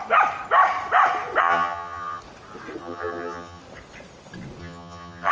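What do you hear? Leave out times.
Dog barking in repeated bouts of quick barks, with short pauses between the bouts.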